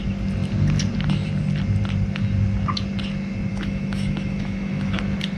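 A baby monkey sucking milk from a feeding bottle: faint, irregular little clicks and smacks of suckling at the nipple, over a steady low hum.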